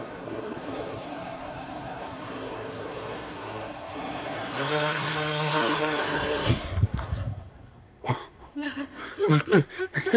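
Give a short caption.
The motors of a homemade remote-control bottle boat run with a steady whine.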